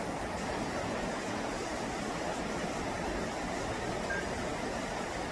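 Steady rushing of a flowing stream, an even wash of water noise with no change in level.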